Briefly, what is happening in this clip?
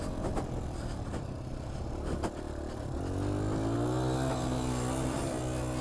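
Dirt bike engine being ridden hard, its pitch climbing and dropping again and again as the throttle is opened and closed through the turns, with a steady rush of wind noise on the microphone.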